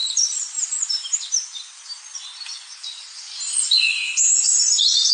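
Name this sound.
bird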